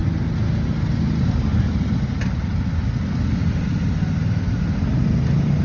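Several motorcycle engines idling together in a steady low rumble. One engine picks up a little about five seconds in.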